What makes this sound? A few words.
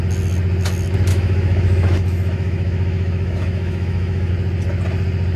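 boat engine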